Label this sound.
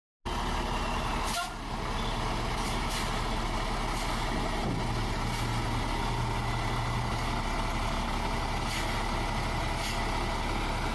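diesel truck engine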